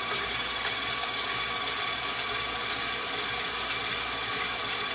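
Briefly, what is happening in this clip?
KitchenAid stand mixer motor running with its flat beater in frosting.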